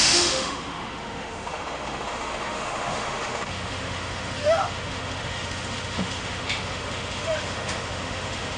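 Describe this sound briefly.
A fire engine's diesel engine running as the truck pulls in, growing louder until it passes close with a heavy rumble.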